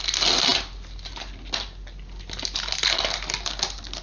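Foil wrapper of a trading card pack being torn open and crinkled by hand: a loud crackle through the first second, then quieter crinkling and rustling as the wrapper is peeled back from the cards, with another burst of crinkling about three seconds in.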